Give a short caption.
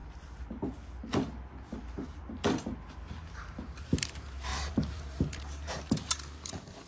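Hands working soft dough and a knife cutting through it onto a wooden board, in scattered knocks and clicks.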